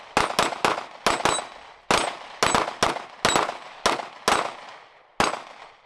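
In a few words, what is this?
handgun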